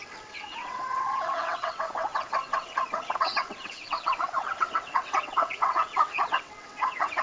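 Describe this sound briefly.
A flock of chickens clucking while pecking at scattered grain.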